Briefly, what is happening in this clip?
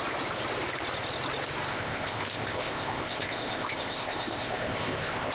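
Shallow river water flowing steadily over a pebble bed, an even rush of running water, with faint high chirps now and then.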